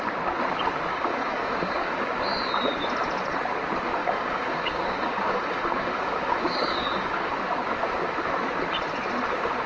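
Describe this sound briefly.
Mountain stream flowing steadily.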